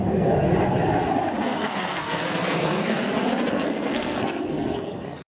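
Loud engine noise with a pitch that sinks and then climbs again, starting and cutting off abruptly.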